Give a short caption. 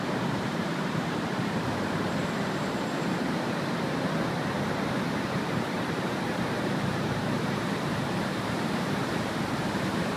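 Steady wash of outdoor city noise: the plaza fountain's water jets splashing, mixed with distant traffic.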